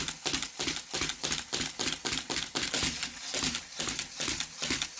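Motorised Lego Technic car's plastic mechanism clicking rapidly and evenly as it drives, about four clicks a second; the sound cuts off suddenly at the end.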